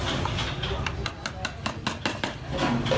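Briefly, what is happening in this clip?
A wooden mallet tapping a woodcarving gouge to drive it through the wood, in a run of quick, irregular light strikes. Underneath is a steady low rumble.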